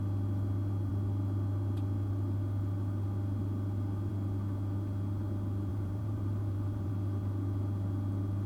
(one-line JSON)
{"title": "Istanbul - Berlin: Relocomotivication in Oradea, Romania", "date": "2010-11-29 03:09:00", "description": "Sleeplessness witnesses the next relocomotivication. The romanian locomotive is being detached from the train. Although, this is just a guess, brought about by very indistinct vibrations going through the trains body in the very night.", "latitude": "47.07", "longitude": "21.93", "altitude": "138", "timezone": "Europe/Bucharest"}